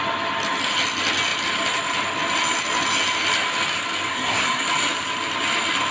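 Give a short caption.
Bandsaw running and cutting through a softwood board: a steady machine whine under the rasp of the blade in the wood, which grows louder and fades back as the board is fed.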